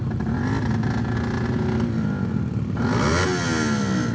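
Tuned racing motorcycle engines idling and being revved. There is a short blip about a second in, then a hard rev about three seconds in that climbs and drops back to idle.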